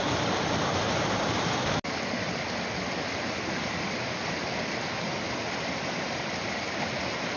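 Small mountain stream rushing and cascading over rocks in a steady rush of water. About two seconds in it cuts abruptly to a slightly quieter, more distant rush of the same stream.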